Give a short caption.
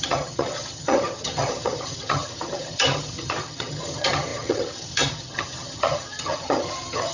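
Cashews and raisins sizzling as they fry in ghee, stirred with a wooden spatula around a nonstick pan, the spatula knocking and scraping against the pan at irregular moments. The cashews are just turning golden.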